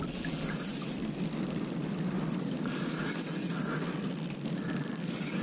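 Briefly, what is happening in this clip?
Spinning fishing reel being wound in several short spells, each a brief whir, while a hooked fish is brought in on the line.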